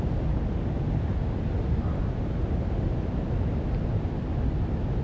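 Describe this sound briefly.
Small creek rushing steadily over rocks and through a riffle.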